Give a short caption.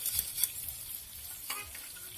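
Chicken pieces sizzling in oil on a large flat griddle.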